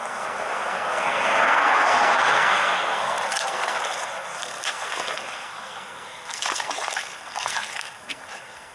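A rush of noise that swells and fades, loudest about one and a half seconds in. Then a hooked fish splashes at the surface as it is reeled in to the bank, with a cluster of sharp splashes near the end.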